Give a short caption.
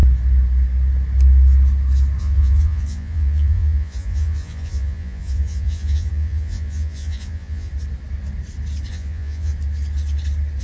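Small, irregular scratchy scrapes of a steel crochet hook pulling white yarn through stitches while a plain round of single crochet is worked, over a low steady rumble.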